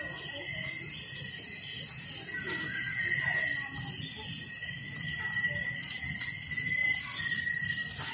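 Night insects trilling steadily at a high pitch, the trill swelling and fading in long stretches, over a wood fire burning in an open fire pit with a few faint crackles.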